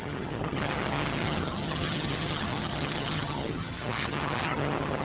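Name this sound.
wind noise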